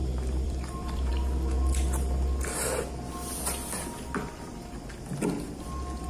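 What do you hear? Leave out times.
Close-miked eating: slurping and chewing instant noodle soup.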